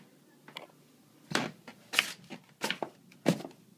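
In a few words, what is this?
handling noise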